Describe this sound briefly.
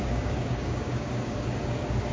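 Reach-in bottle cooler's newly fitted condenser fan motor spinning freely, with a steady low hum and the even rush of air over the compressor.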